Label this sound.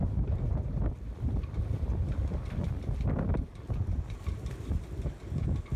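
wind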